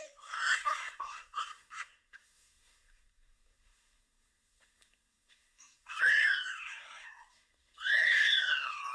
Speech > Solo speech
my baby daughter crying at 11 months. Recorded with Tascam H5
crying, newborn